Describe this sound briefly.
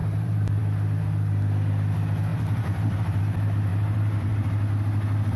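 New Holland Clayson 1545 combine harvester's engine running steadily at low speed.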